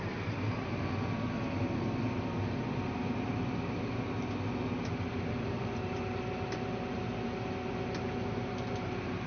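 Challenger 1042 tractor's 12.4-litre MAN diesel running steadily at about 1150 rpm under heavy draft load, pulling a ripper sunk about 14 inches deep. Heard from inside the closed cab, where it is fairly quiet.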